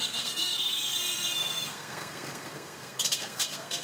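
Busy street-stall background of traffic noise and clatter. A high-pitched squeal holds for under two seconds near the start, and a few quick clinks of dishes and utensils come near the end.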